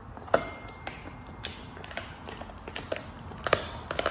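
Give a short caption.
Pit bull eating.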